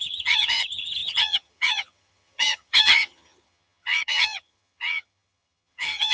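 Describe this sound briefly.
A flock of white-headed (pied) stilts giving short, sharp yapping calls, over and over.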